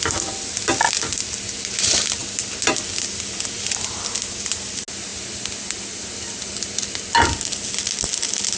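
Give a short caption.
Rice and shredded pork frying in a nonstick pan: a steady sizzle, with chopsticks and a spatula stirring and scraping the pan in frequent clicks and taps.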